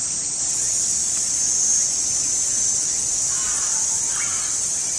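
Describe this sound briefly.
Steady high-pitched insect chorus throughout.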